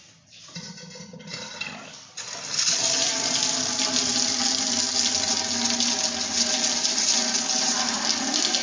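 Kitchen sink-mixer tap turned on about a quarter of the way in, its stream splashing steadily into a stainless steel sink. This is the test run of the tap with its spindle freshly repaired.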